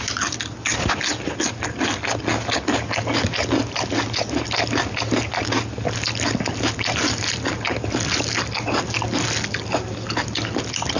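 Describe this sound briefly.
Close-miked hand-eating of curried whole chicken and boiled quail eggs.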